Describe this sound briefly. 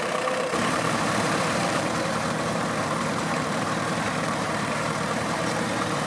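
Vintage tractor engine running steadily as it pulls a plough through stubble.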